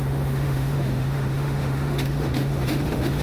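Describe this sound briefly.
ATV engine running at a steady, even pitch while riding along a rough dirt trail, with scattered brief knocks and rattles from bumps.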